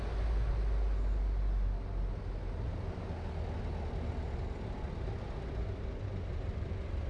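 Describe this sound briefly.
Car driving: a steady engine and tyre rumble.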